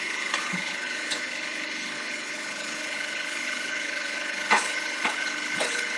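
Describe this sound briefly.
Semi-manual hydraulic concrete block and paving block machine at work: the electric motor and hydraulic pump give a steady hum, with repeated knocks and clatter of wooden pallets and the steel mould as the levers are worked.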